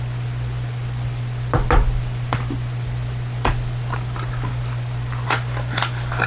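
Hands handling trading cards and a clear plastic card case on a tabletop: a scatter of short clicks and taps, the loudest about two seconds in. A steady low hum runs underneath.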